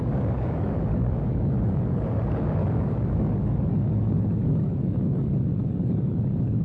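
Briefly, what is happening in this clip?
Deep rumbling roar of an atmospheric nuclear test explosion, loud and steady throughout.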